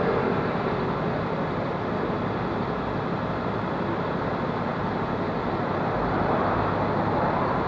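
Road sweeper truck running close by, a steady mechanical noise with a low hum.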